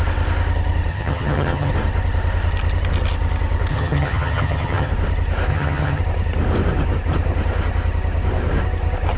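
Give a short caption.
Large adventure motorcycle running at low revs as it rides down a loose, rocky dirt track, with a steady low rumble and scattered knocks and clatter from stones under the tyres and suspension.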